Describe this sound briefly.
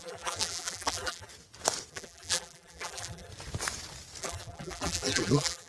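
Footsteps crunching through dry leaf litter and brush, with twigs and branches rustling and snapping as someone pushes through.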